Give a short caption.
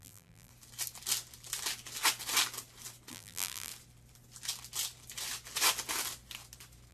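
Foil wrappers of football card packs being torn open and crinkled by hand, in repeated bursts of rustling with short quiet gaps, over a steady low hum.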